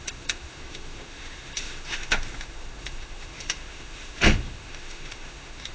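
Scattered clicks and rattles in a stationary rally car's cockpit over a low steady rumble, with one loud thump a little past halfway.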